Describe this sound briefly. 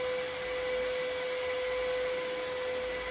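Stainless-steel canister vacuum cleaner running with a steady motor whine as its hose is worked over a sofa.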